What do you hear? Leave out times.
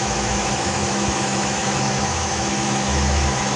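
Steady rushing noise with a faint steady tone in it, unchanging in level.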